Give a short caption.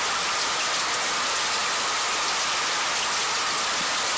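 Steady rain: a loud, dense, unbroken hiss that holds even throughout.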